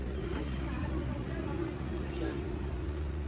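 Isuzu QKR 270 light truck's diesel engine idling steadily, heard close to its exhaust, with a deep hum that comes in at the start.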